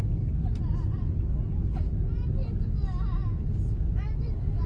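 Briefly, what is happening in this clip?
Cabin noise aboard an Airbus A330-343 taxiing: a steady low rumble from its Rolls-Royce Trent 700 engines at taxi power and the airflow, with a steady hum over it.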